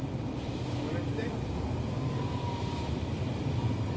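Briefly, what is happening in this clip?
Cummins ISL9 diesel and ZF Ecolife automatic drivetrain of a NABI 40-foot transit bus, heard from on board running along with a deep, steady rumble.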